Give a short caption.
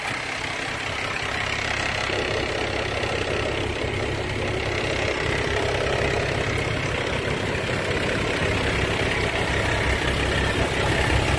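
Isuzu 6HE1 straight-six diesel engine in a 1998 Isuzu Forward truck running steadily.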